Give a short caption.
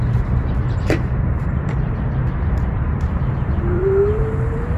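Steady low outdoor rumble, as of distant city traffic.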